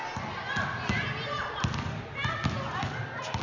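A basketball dribbled on a concrete court: repeated sharp bounces, with sneakers and children's voices around it.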